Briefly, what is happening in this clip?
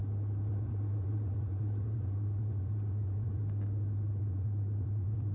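Dash 8-400's Pratt & Whitney PW150A turboprops spooling up to takeoff power for the takeoff roll.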